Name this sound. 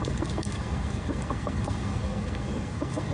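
chicken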